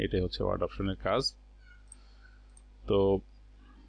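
A man's voice speaking for about the first second and a half, then a pause with only faint room tone, broken by one short voiced sound about three seconds in.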